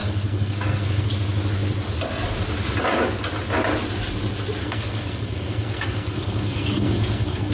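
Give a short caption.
Spaghetti frying in a pan over a gas flame with a steady sizzle.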